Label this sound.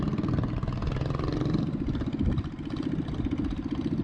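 engine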